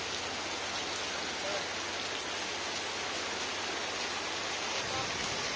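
Heavy rain pouring steadily onto river water, trees and covered boats: a dense, even hiss.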